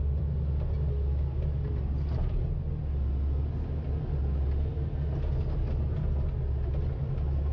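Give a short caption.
Volvo EC220DL hydraulic excavator's diesel engine running steadily while digging, heard from inside the cab as a loud low drone, with a few light knocks along the way.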